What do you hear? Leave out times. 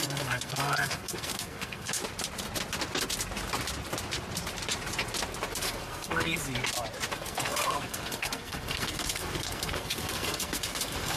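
Heavy rain and hail drumming on a car's roof and windshield, heard from inside the car as a dense, irregular patter of sharp taps.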